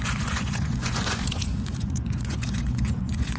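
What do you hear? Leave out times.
Clear plastic bag crinkling and rustling as firecracker packs are rummaged through and handled, in a run of small irregular crackles.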